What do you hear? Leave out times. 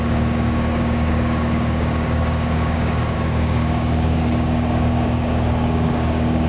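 Piper Turbo Arrow's turbocharged six-cylinder engine and propeller droning steadily as heard inside the cockpit in flight, on the approach.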